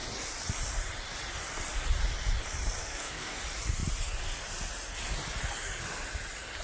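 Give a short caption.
High-pressure washer spraying touchless foam shampoo through a foam bottle on the gun, a steady hissing spray that swells and dips as the jet is swept. A low rumble runs underneath.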